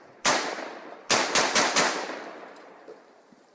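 Long-stroke piston AR-15 rifle fired five times: a single shot, then a quick string of four, each followed by an echo that dies away over about a second.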